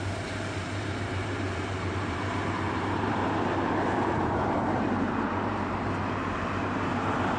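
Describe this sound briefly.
Engine of a remote-controlled tracked grass mower running steadily as it cuts, a low hum under a rushing noise.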